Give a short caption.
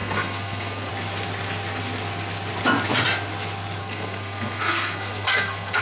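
A pot of Indian base gravy vegetables boiling hard under a glass lid: a steady bubbling hiss over a low hum.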